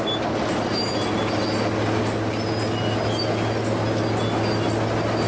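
Large crawler bulldozer's diesel engine running steadily with a low drone, faint high squeaks and rapid ticking over it.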